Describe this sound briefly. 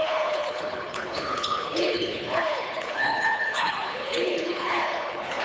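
Basketball game sound on a hardwood court in a large arena: a ball being dribbled and many short sneaker squeaks, over crowd and bench voices.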